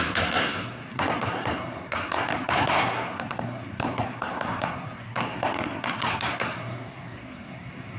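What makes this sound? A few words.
chocolate mold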